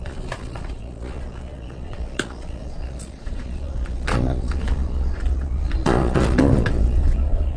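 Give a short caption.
Hand tool and electrical wires being worked at a junction box: scattered sharp clicks.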